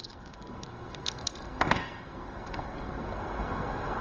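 Small clicks and snaps of a hand crimping tool and wire terminals being worked, with one sharp click a little under two seconds in. A steady noise rises in the background over the second half.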